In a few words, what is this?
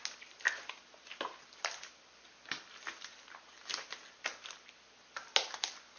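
slime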